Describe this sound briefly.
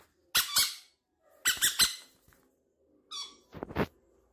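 Green-cheeked conures giving a string of short, sharp squawks, some singly and some in quick runs of two or three.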